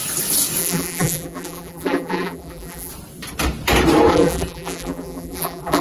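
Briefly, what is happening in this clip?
Light knocks, clicks and clatter of kitchenware and a plastic food container being handled on a counter.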